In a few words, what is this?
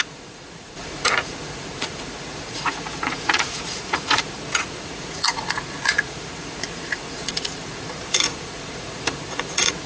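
glass jar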